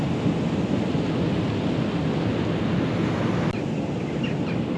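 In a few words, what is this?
wind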